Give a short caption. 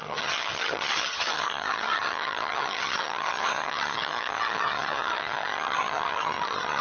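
People laughing loudly, with several sharp knocks and rattles from a metal garden swing set that a sheep is butting, its swings flying.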